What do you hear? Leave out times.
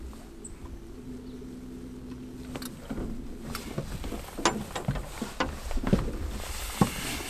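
Handling noise from someone moving close to the microphone.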